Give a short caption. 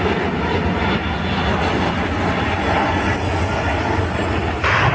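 Twin turbofan engines of a Boeing 767 at takeoff power as it climbs out.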